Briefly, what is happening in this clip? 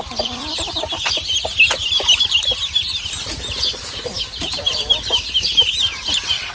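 A flock of ducklings peeping.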